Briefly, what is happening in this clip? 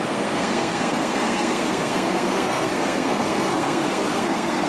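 Berlin U-Bahn F-series three-phase AC (Drehstrom) train pulling out of the station and accelerating past.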